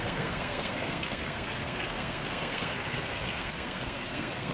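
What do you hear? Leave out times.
Masala-coated fish steaks sizzling in hot oil on an iron tawa over a wood fire, with the steady rush of stream water behind.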